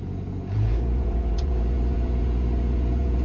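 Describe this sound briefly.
Engine-driven welding machine running steadily under the load of a stick-welding arc.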